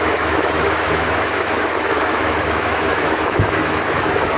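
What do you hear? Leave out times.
Electric fan running steadily: an even rush of air over a low hum, with a few light ticks.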